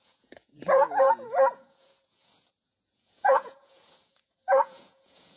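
Hunting dogs barking and yelping at quarry holed up in a burrow: a quick run of four yelps about half a second in, then two single yelps.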